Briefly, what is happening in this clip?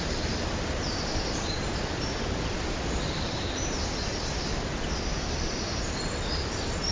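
Wind rushing through pine trees as a steady low rumble, with small forest birds giving high, rapid trilling calls on and off.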